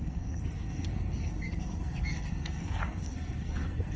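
Wet cast net being hauled out of pond water at the bank: water sloshing and dripping, with a few short knocks. Short chirps and a regular high-pitched pulse, repeating a couple of times a second, run behind it.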